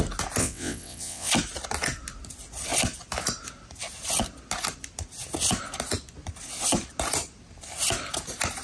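Pokémon trading cards being handled one at a time, each card slid from the front of the stack to the back with a short, faint snap of card against card, about two a second, stopping shortly before the end.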